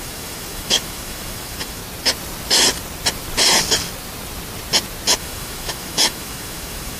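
European hedgehog snuffling and rustling at the ground close to the microphone: a scatter of short, faint sniffs and scratchy rustles, with two slightly longer ones near the middle.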